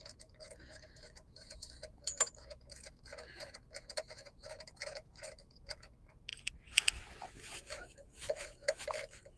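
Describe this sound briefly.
Hand ratchet wrench clicking in short, irregular runs while a nut on a diesel bus engine's glow plug relay is worked.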